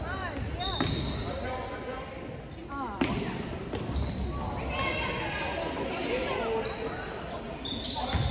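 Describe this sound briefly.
Youth basketball game in a gym: the ball dribbling and bouncing on the floor, many short high sneaker squeaks, and indistinct shouts and voices echoing around the hall.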